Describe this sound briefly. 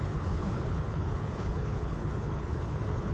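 Car travelling at highway speed, heard from inside the cabin: a steady low rumble of engine and tyre-on-road noise with a faint steady hum.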